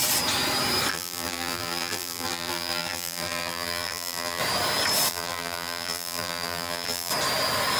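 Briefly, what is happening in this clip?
Automatic capsule filling machine running.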